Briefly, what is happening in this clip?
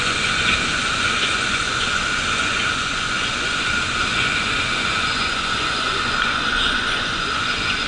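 Steady wind and road rush on a camera riding on a moving bicycle.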